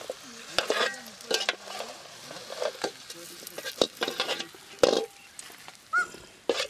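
A metal slotted ladle scraping and knocking against a metal kadai as a banana-leaf-wrapped fish parcel is turned and lifted out, in irregular strokes, over a faint sizzle from the hot pan.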